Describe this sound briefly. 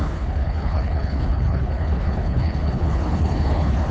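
EMD GP30 locomotive's 567 diesel engine running.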